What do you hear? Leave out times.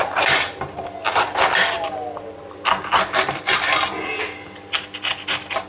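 Kitchen knife slicing a red bell pepper on a glass cutting board: irregular sharp clicks and taps as the blade strikes the glass.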